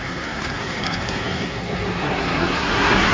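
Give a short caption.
A large road vehicle passing close by.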